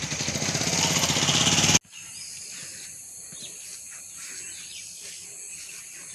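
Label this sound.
vehicle engine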